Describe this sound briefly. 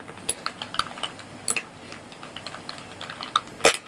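Irregular small plastic clicks and taps from a handheld Snail adhesive tape runner being worked and fiddled with, as it refuses to lay its tape properly.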